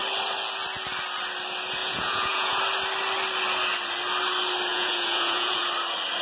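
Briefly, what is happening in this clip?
Angle grinder with an abrasive sanding disc running steadily while sanding wood, its motor whine wavering slightly up and down as the disc is pressed and moved over the surface.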